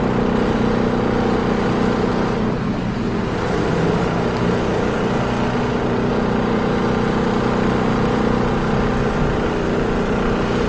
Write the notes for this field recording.
A loud portable electric generator in front of a "Maxima" store + traffic sounds. Recorded with ZOOM H5.